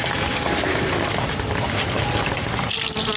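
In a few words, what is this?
running water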